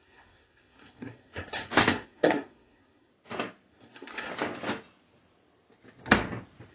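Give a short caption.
Knocks and clatter from kitchen handling out of view.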